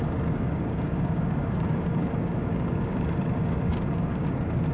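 Steady road and engine noise from a moving van, heard from inside the cab.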